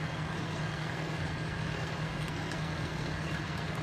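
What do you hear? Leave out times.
Fire engine idling steadily with a low, even hum.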